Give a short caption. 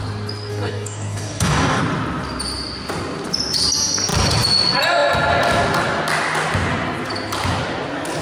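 Volleyball rally in a large gym: the ball is struck several times.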